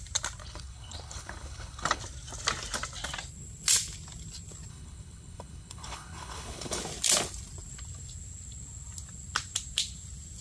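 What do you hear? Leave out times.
Dry sticks and twigs knocking and snapping in a dozen or so sharp, separate clacks as firewood is picked up and laid for a cooking fire, with a faint steady high-pitched hum underneath.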